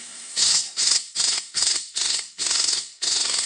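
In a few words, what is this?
impact wrench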